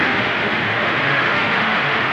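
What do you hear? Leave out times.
Propeller fighter aircraft engines droning steadily, a continuous even roar without change in pitch.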